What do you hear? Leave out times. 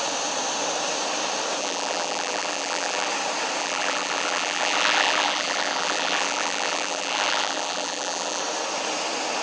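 Handheld butane-cartridge gas torch burning with a steady rushing hiss, its flame heating the aluminium gearbox housing of an angle grinder to free a seized screw.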